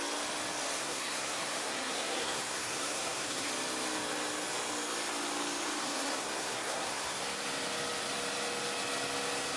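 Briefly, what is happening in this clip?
Electric drill driving a homemade 18 cm disc sander, running steadily while plywood is sanded against the disc. The motor's pitch dips and recovers several times as the wood is pressed on and eased off.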